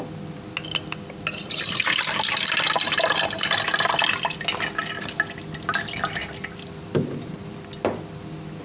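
Motor fluid draining from a Grundfos Unilift KP submersible pump and dripping and trickling into a plastic measuring jug. It is heaviest for about three seconds starting one and a half seconds in, then thins to scattered drips. A few light knocks near the end.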